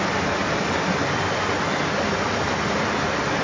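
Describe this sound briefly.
Steady rush of flowing water in a mountain headwater stream, an even hiss at a constant level.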